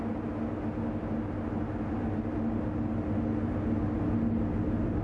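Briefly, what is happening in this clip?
A ship's diesel engine drone, steady and unbroken, with two low tones held throughout, mixed with a rushing of wind and water.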